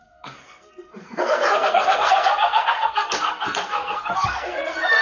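A faint held tone stops about half a second in. From just after a second, loud, continuous laughter and shrieking follows, with a couple of sharp smacks in the middle.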